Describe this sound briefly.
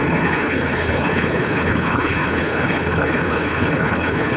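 Sikorsky S-92 helicopter running on the ground with its rotors turning before lift-off: a steady whine from its twin turboshaft engines over the rotor noise, holding level with no change in pitch.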